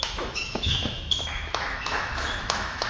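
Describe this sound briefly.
Table tennis rally.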